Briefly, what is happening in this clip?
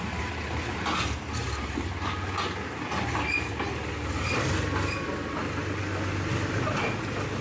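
Powertrac Euro 50 tractor's diesel engine running steadily as it tows a steel trolley past, with the trailer rattling and clanking over the rough lane.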